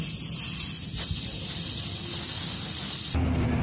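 Compressed air hissing steadily out of a leaking truck clutch booster (air servo), cutting off abruptly about three seconds in. The leak is very fast, from a worn rubber seal on the booster's large piston.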